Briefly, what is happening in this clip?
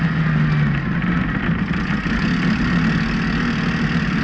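Off-road race buggy's engine running hard at high revs, its pitch sliding down and climbing again several times as the throttle is eased and reopened. A dense rushing noise runs under the engine throughout.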